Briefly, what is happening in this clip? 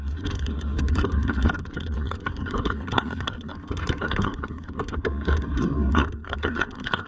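Riding noise from a mountain bike on a rocky forest trail, picked up by a handlebar camera: a steady wind rumble on the microphone under a constant rattle and clatter of the bike jolting over stones and roots.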